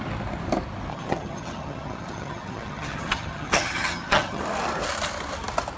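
Skateboard wheels rolling on concrete with a steady rumble and a few clicks, then two sharp cracks about half a second apart near the middle, the pop and landing of a trick down a stair set, followed by the board rolling on.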